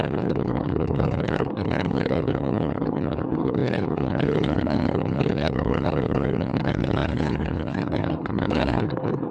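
Wind buffeting the microphone of a camera moving along a road: a loud, steady rush broken by many short gusts.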